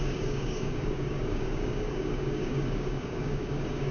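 Steady low rumble of water running through the supply piping into a new electric water heater tank as it fills.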